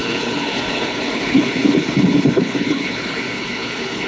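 Comfortmaker central air conditioner condenser unit running steadily, heard played back through computer speakers, with a few louder rough bursts a little before the middle.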